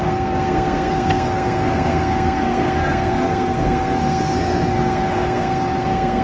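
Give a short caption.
Steady engine drone with a constant high whine, unchanged throughout.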